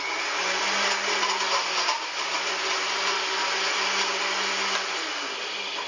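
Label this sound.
blender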